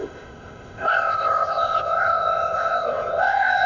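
A man's voice holding long, loud drawn-out notes, with a short break about a second in; the pitch steps up shortly before the end.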